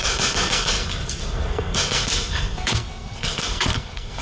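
Two sharp airsoft gun shots about a second apart, over a run of quick faint clicks and rustling.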